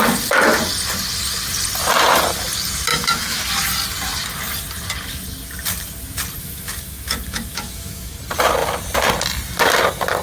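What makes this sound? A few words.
deep frying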